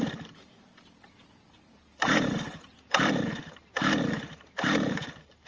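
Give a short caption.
Recoil pull-starter yanked again and again on the two-stroke chainsaw engine of a large RC helicopter, each pull a short rasp of the engine turning over without catching.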